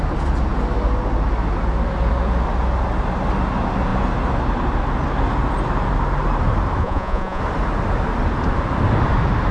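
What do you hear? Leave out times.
Road traffic on a wide multi-lane road.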